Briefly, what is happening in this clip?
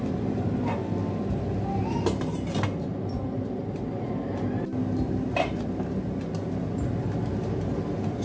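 Chicken pieces sizzling in a stainless steel pot over a gas burner, over a steady low rumble.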